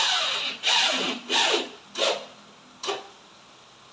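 A series of rubbing, scraping strokes of the large UV marble-look board against the wall as it is pressed and shifted into place. The first few strokes are long and loud, and the rest come shorter and fainter.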